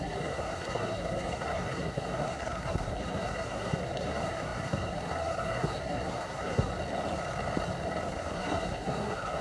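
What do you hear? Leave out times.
Hand-turned stone quern grinding grain: a steady rough rumble of the upper millstone turning on the lower one.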